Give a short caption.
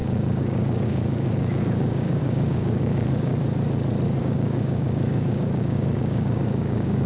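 Hastings diesel-electric multiple unit running at speed, heard from an open carriage window: a steady low drone from its English Electric diesel engine mixed with rushing air.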